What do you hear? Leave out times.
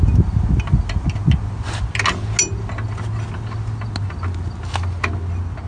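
Hand tools clicking and clinking on metal drum brake hardware as the shoes' springs and parts are worked loose.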